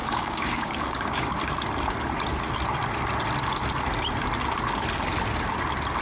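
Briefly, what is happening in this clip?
Small pump-driven tabletop fountain trickling steadily, a thin stream of water falling from its spout into the bowl below.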